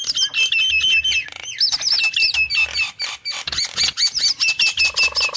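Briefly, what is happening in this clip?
Javan mynas (jalak kebo) chattering, squawking and whistling over one another without pause, with many sharp clicking notes: a noisy flock-style myna lure call used to draw wild mynas in.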